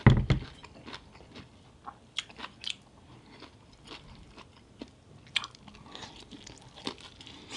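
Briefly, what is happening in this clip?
Close-miked chewing and biting of grilled chicken thighs and boiled bamboo shoots.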